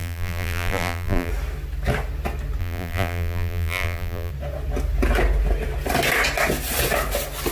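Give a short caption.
Handling noise: scattered light knocks and rustles as things are moved about.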